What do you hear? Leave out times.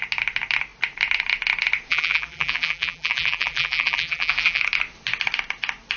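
Typing sound test on a mechanical keyboard fitted with Sarokeys BCP linear switches (black-housed, 5-pin, factory pre-lubed, 57 g bottom-out force). It is a fast, continuous run of keystrokes with no pauses.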